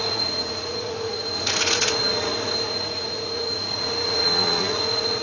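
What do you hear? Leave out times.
Upright vacuum cleaner running on carpet with a steady motor hum and a high whine, rising and falling in level as it is pushed back and forth.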